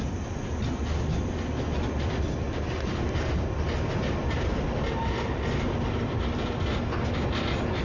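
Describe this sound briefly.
Loaded ballast wagons of an engineering freight train rolling past, wheels clacking over the rail joints in an uneven run of knocks.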